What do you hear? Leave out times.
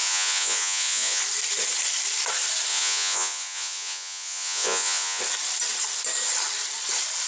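Capsicum, onion and tomato sizzling in oil in a kadai while a metal spatula stirs them, scraping and clacking against the pan.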